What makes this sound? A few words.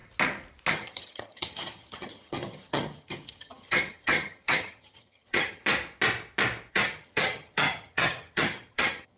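hammer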